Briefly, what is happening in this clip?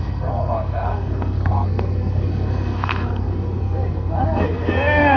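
Electric motors of a large radio-controlled P-38 model faintly whining and falling in pitch as it throttles back and comes in to land, over a steady low hum.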